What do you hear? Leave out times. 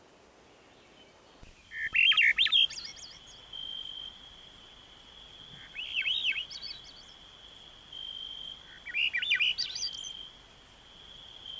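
Swainson's thrush singing.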